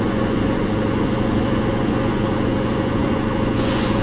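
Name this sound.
machinery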